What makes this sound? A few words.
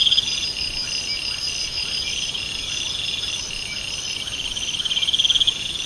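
cricket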